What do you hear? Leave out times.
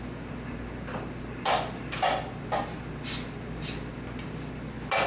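Wooden chess pieces being set down on a wooden board and a chess clock being pressed during a blitz game: about eight sharp, irregular clicks and knocks.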